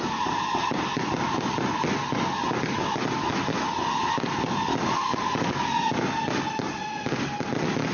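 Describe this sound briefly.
Wolf Whistle to Salute fireworks cake firing: a steady shrill whistle over a rapid, dense run of cracking bangs.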